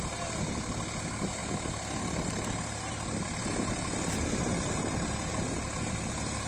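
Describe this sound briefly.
Sonalika RX 47 4WD tractor's diesel engine running steadily under load as it pulls a rotavator through wet paddy mud, growing gradually louder as it comes closer.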